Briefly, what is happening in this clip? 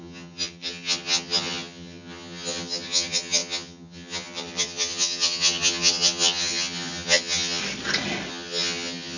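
A spatula scraping and prying thin egg wraps off an electric griddle in short rasping strokes.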